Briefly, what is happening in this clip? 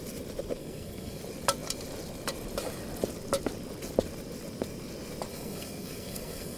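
Diced carrot, celery and onion sizzling in an aluminium billy pot, stirred with a wooden spoon that scrapes and knocks against the pot in scattered sharp clicks over a steady sizzle.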